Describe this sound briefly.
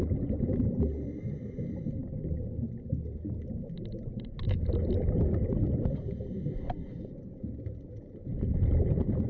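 Scuba diver breathing through a regulator underwater.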